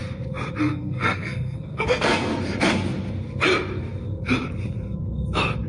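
A man breathing heavily in short, uneven breaths, about one a second.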